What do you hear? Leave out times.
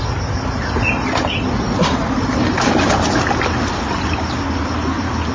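Shallow stream water trickling over rocks, with a few short splashes and knocks as hands grope among the stones for freshwater prawns.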